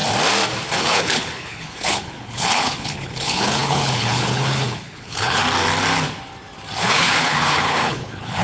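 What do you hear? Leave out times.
Monster truck engine revving up and falling back over and over as it is driven hard around a dirt track, with a few brief drops where the throttle comes off.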